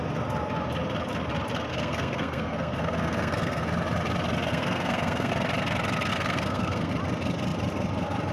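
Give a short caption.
Diesel-hauled passenger train passing slowly: a steady rumble of the locomotive's engine and the carriages' wheels rolling over the rails. The train is held to about 20 km/h by a speed restriction over a newly laid turnout and new sleepers.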